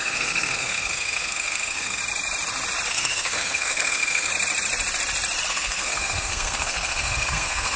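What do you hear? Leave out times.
Pole-mounted vibrating olive harvester running steadily in the tree's branches: a high motor whine over a hiss, sagging briefly in pitch several times as the head works the branches.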